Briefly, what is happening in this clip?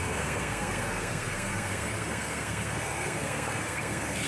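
Electric angle grinder with a thin cutting disc running.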